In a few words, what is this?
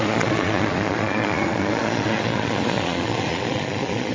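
engine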